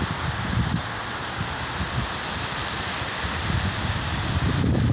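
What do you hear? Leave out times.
Wind blowing through trees, the leaves rustling steadily.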